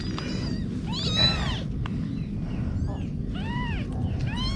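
Kitten meowing: about six short, high-pitched meows, each rising and falling in pitch, the loudest about one and a half seconds in. Near the end a lower, longer meow begins.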